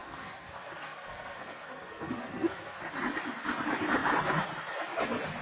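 Train cars rolling past over the rails: a steady rumble and clatter of wheels on track that swells louder from about halfway through, with scattered clanks, heard through a security camera's microphone.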